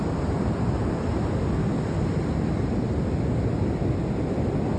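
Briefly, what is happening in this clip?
Ocean surf and wind at the shore, a steady rushing noise with no breaks.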